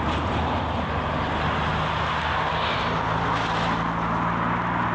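Steady low hum of a lorry's engine as it crosses the road bridge over the line, its pitch shifting about two seconds in.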